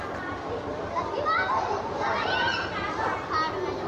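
A group of children's voices chattering and calling out over one another, high voices rising and falling.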